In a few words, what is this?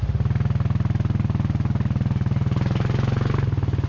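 ATV engine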